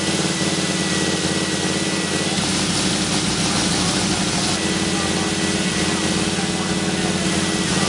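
Ford FE V8 in a 1973 Ford F100 idling steadily on its freshly rebuilt Edelbrock carburetor, floats newly set, while the carburetor is adjusted by hand. The note deepens about two and a half seconds in and rises briefly near the end.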